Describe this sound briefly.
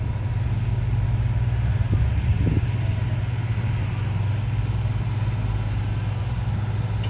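Diesel engine of heavy earthmoving machinery running steadily under work.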